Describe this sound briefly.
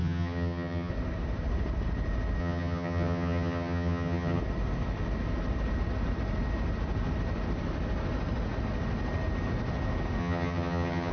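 Helicopter in flight heard from inside the cabin: loud, steady rotor and engine noise with a thin high whine held constant over it.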